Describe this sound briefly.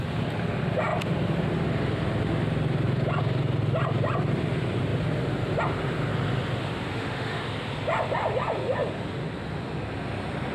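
A dog barking in short runs of quick barks, several times over, above a steady low background noise.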